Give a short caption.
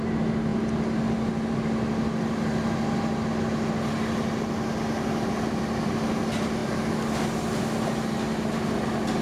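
CC206 diesel-electric locomotive running past at low speed, its engine giving a loud steady drone with a constant low hum.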